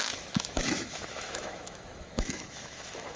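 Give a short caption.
A Brothers 36-shot consumer fireworks cake firing shot after shot.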